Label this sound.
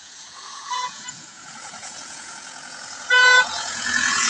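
car horn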